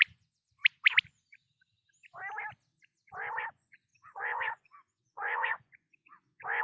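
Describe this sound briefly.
Quail calling: a fast series of short, sharp high notes.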